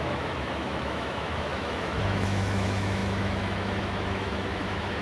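Steady rush of a river pouring over a low weir's stone ledge and churning in the pool below, a heavy flow.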